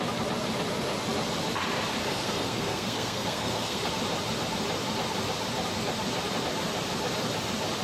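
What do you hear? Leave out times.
Trailed orchard air-blast sprayer with a 75 cm fan running: a loud, steady rushing hiss of fan air and spray mist over a low mechanical hum.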